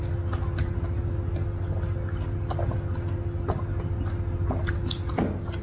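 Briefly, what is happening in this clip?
Two people chewing and biting into crumb-coated corn dogs, with scattered short crunches and mouth clicks over a steady low hum.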